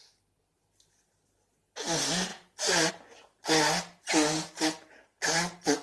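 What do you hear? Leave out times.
A person blowing their nose hard into a paper tissue.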